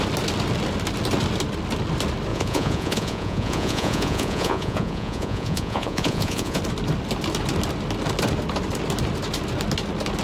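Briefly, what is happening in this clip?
Rain and small hail drumming on a car's roof and windshield, heard from inside the car as a dense, continuous patter of sharp taps. The storm is easing after a spell of large hail.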